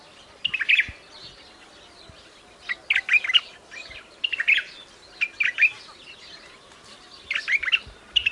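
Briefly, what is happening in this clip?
White-eared bulbul (Pycnonotus leucotis) singing.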